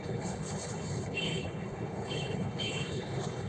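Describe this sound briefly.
Steady low traffic rumble from a busy road, with rubbing and short high squeaks as a ceiling fan's motor housing is handled and set into its polystyrene packing tray.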